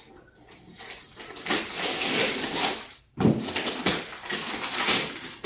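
Wrapping paper tearing and crinkling as a present is unwrapped, in two stretches of about two seconds each with a short break between.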